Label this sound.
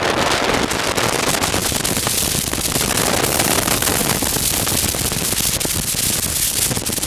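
wind noise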